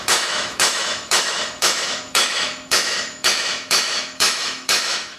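A heavy hammer striking the back of a ball-peen hammer set against a front wheel hub. The steel-on-steel blows come at an even pace, about two a second and a dozen in all, each with a short metallic ring. The pounding rotates a rust-seized hub bearing assembly in its steering knuckle to break it free.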